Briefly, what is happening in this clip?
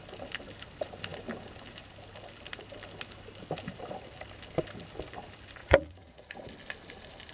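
Underwater sound picked up through a GoPro's waterproof housing resting on the sea bottom: a muffled crackling hiss full of faint ticks.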